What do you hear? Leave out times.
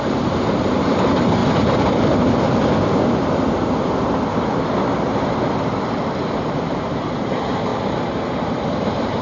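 Surf breaking and washing ashore.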